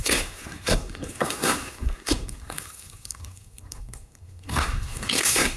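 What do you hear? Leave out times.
Hands kneading and squeezing thick fluffy slime mixed with foam beads: sticky squelches and a run of irregular crackles and pops.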